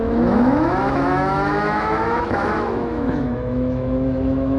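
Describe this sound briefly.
Car engine accelerating through the gears.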